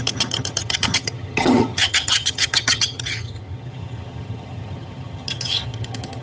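A utensil clicking and scraping against a granite mortar as a thick chili and peanut dipping sauce is stirred. The clicks come fast, about five or six a second, with one louder knock midway, then stop; a few fainter clicks follow near the end.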